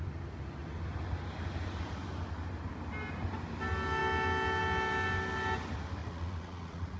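Steady low traffic rumble, with a short high toot about three seconds in, then a car horn held for about two seconds.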